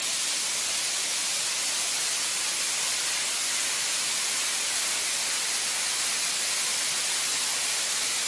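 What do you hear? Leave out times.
Waterfall pouring over rocks.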